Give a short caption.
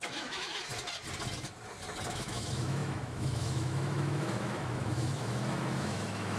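Engine of a 1979 Buick LeSabre circle-track race car, running and revving loudly with its pitch rising and falling.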